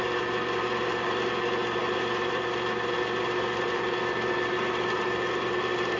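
Oster electric stand mixer running at a steady speed, its motor giving a steady hum and whine as the beaters work butter into flour for cookie dough. It starts abruptly at the beginning and is switched off with a sharp click near the end, the motor then winding down.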